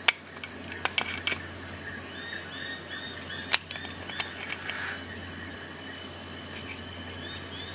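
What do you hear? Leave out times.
Scattered sharp metal clicks and clacks from the adjustable pliers head of a Gerber Dual Force multi-tool as it is adjusted and clamped on a hex bolt head. Behind them runs a steady, high pulsing chirp.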